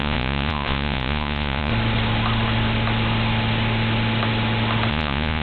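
One sharp click about half a second in, then a few faint ticks, as a laptop LCD panel's metal frame is handled and lined up against its hinge brackets, over a steady electrical hum.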